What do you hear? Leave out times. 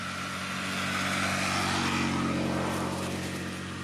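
Motor vehicles passing on the road.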